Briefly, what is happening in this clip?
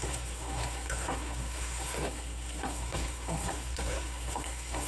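Sliced bitter melon and garlic stir-frying in a nonstick wok: a steady sizzle with frequent irregular clicks and taps as wooden chopsticks toss the slices against the pan, over a low steady hum.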